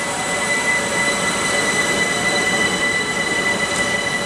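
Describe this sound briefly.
A Southeastern Class 375 Electrostar electric train pulls away from the platform.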